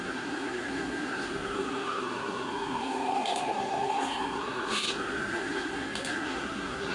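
A siren wailing, its pitch rising and falling slowly, one full cycle about every five seconds. A steady low hum and a few faint clicks sit beneath it.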